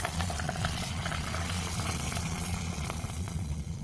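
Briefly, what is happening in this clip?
Hot freshly cast aluminum ingot quenched in a mug of water, sizzling steadily as the water boils against the metal, with scattered sharp crackles.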